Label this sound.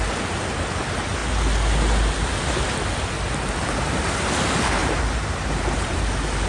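ocean waves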